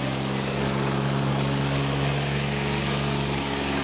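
Swaraj 855 tractor's three-cylinder diesel engine running steadily at a constant pitch.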